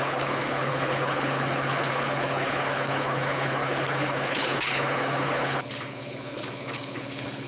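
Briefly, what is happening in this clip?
Steady hum and rush of a coal forge's air blower, with sharp metal clanks as the iron frame is worked in the fire with tongs.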